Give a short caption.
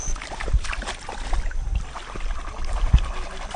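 Footsteps walking on a sandy path.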